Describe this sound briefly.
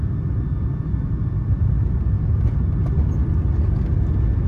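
Steady low rumble of a Boeing 757-200's engines and airflow heard inside the passenger cabin, with a few faint steady whining tones above it.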